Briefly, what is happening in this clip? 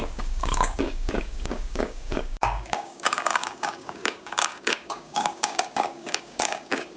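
Close-miked biting and chewing of lumps of clay: many sharp, dry crunches and crackles in quick irregular succession as pieces snap off and are ground in the mouth.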